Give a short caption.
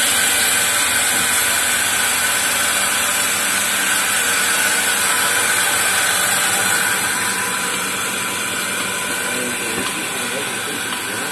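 Pipeline milking machine running: a steady hiss of air drawn through the vacuum line.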